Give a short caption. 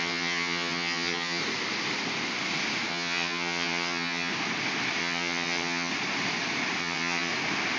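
The Charles River in flood pouring over a low dam: a steady, unbroken rush of whitewater, swollen after days of heavy rain.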